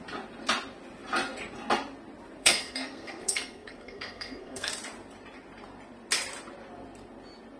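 Tools being handled: a run of about ten sharp clicks and clatters of hard plastic and metal over the first six seconds, as a clamp meter is got out and readied to measure the running current.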